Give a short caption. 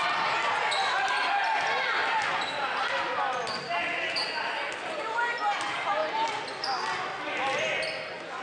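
Basketball game sound in a gymnasium: the ball bouncing on the hardwood court amid players' and spectators' voices, echoing in the large hall.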